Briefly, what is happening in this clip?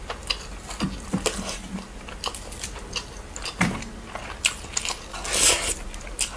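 Close-miked chewing and wet mouth smacks of someone eating mutton curry and rice by hand, with irregular short clicks, the loudest a few scattered smacks.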